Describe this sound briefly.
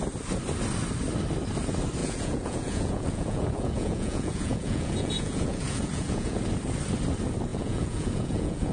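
Loud, steady wind rumble on the microphone of a phone carried along a road on a moving vehicle, with the engines of passing motorbikes and cars mixed in.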